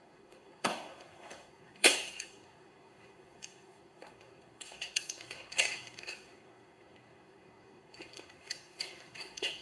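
Small tools and parts being handled and set down on a repair workbench: sharp clicks and clatters of small hard objects. There are two single knocks about a half and one and a half seconds in, the second the loudest, then two clusters of lighter clicking in the middle and near the end.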